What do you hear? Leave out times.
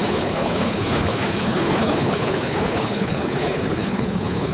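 F-35C Lightning II's F135 jet engine on a carrier flight deck: a loud jet roar as the fighter comes in to land.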